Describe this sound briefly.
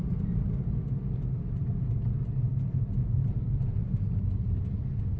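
Car on the move: a steady low rumble of engine and road noise.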